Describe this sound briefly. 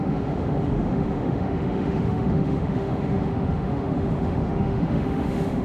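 KiHa 54 diesel railcar running along the track, heard from on board: a steady low rumble with occasional clicks from the wheels.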